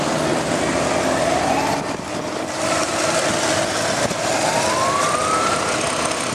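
Motorcycle engine running under way, its pitch rising twice as the bike accelerates, over steady wind and road noise.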